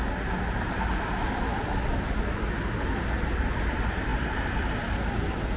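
City street ambience: a steady low rumble of passing traffic.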